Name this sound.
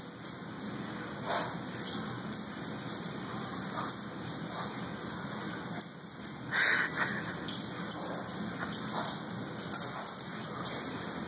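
room noise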